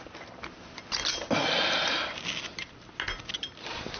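Metal hand tools and parts clinking as they are handled: sharp clinks about a second in, a second or so of metallic rattle right after, and another clink past three seconds.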